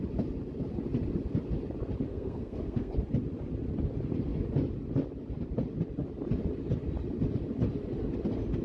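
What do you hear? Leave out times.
Passenger train running along the track: a steady low rumble of wheels on rails with scattered sharp clicks and clacks, heard from beside the moving coach.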